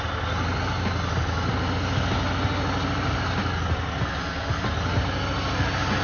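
Harley-Davidson motorcycle's V-twin engine running steadily, with an uneven low pulsing beat.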